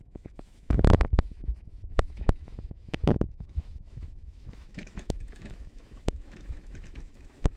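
Bicycle ride over a rough forest dirt track: irregular clicks, knocks and rattles as the bike jolts over the ground, with heavy low rumbles on the microphone about a second in and again after about two and three seconds.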